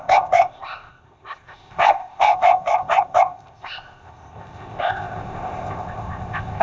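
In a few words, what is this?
dog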